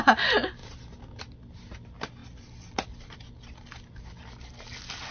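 A woman laughs briefly, then a small kraft-cardboard box is opened by hand: a few light clicks and taps of the flaps, and a soft paper rustle near the end.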